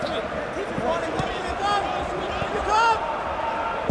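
On-pitch sound of a football match played in an empty stadium: players shouting and calling to one another, the loudest call about three seconds in, with a few dull thuds of the ball being kicked.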